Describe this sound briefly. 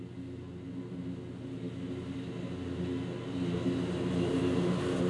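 Scag Cheetah zero-turn mower's engine and spinning blades cutting thick field grass, sped up in timelapse.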